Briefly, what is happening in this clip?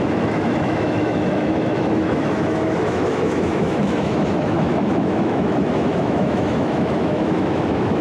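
Autorack freight cars rolling past, their steel wheels running loud and steady on the rails, with a steady low hum underneath.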